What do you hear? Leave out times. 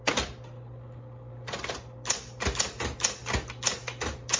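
Smith Corona Coronet electric typewriter: its motor hums steadily while the typebars strike in sharp irregular clicks.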